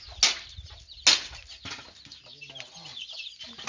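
Dry firewood sticks being handled and broken: two sharp wooden cracks about half a second and just over a second in, the second the loudest, then a lighter knock.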